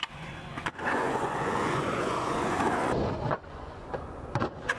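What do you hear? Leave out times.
Skateboard wheels rolling over a concrete skatepark, with the sharp clacks of tail pops and boards slapping down on landings scattered throughout.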